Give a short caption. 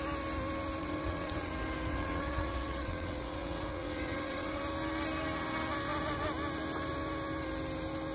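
Radio-controlled scale model Coast Guard helicopter flying low, its motor and rotors making a steady buzzing whine that wavers slightly in pitch.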